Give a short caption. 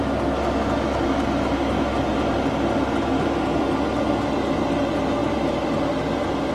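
5 kW diesel air parking heater running steadily: its blower makes an even whoosh, like a household fan on medium or high speed, and is not especially loud.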